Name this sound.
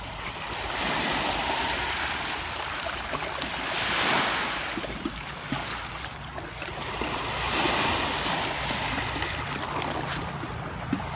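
ocean waves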